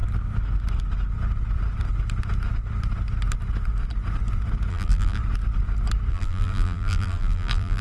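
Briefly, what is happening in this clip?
Motorcycle riding at steady cruising speed: wind rushing over the bike-mounted camera's microphone, with the engine running evenly beneath it.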